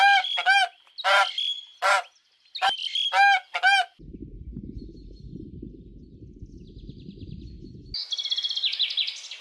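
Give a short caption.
A run of different animal calls cut one after another.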